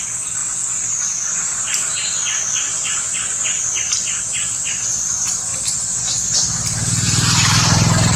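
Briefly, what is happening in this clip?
Outdoor insect chorus.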